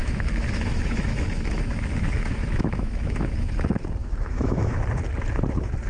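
Mountain bike descending a rough dirt and leaf-covered forest track: wind buffeting the microphone over a loud rumble of tyres on the ground, with the bike rattling and knocking over bumps.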